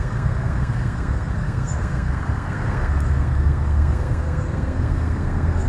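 Steady rumble of city traffic, with about five short, high bird chirps spread through it.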